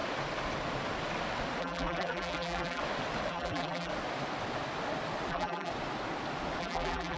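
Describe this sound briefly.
Shallow rocky stream running over stones and small riffles: a steady, even wash of water.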